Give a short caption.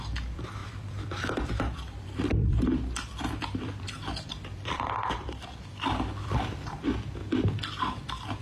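Hard frozen ice being bitten and chewed close to the microphone: a steady run of sharp crunches and crackles as the ice breaks between the teeth.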